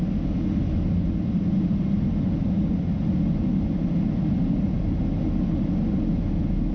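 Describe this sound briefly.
Steady cabin noise of a Boeing 767-300ER climbing after takeoff: a low rumble from the twin jet engines and rushing airflow over the fuselage, with a faint steady whine above it and no change in level.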